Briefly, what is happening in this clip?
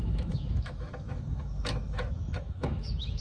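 Small birds chirp in a quick series of falling chirps over a low rumble. Later come a handful of sharp clicks and knocks.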